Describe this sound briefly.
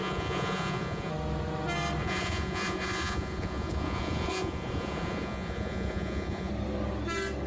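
Semi-truck air horns sounding over the low rumble of diesel engines as trucks pass.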